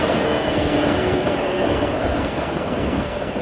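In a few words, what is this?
train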